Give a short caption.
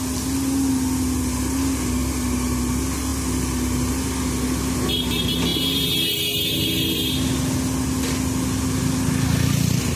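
Diesel engine of a Komatsu PC130 hydraulic excavator running steadily as the machine works its boom and bucket.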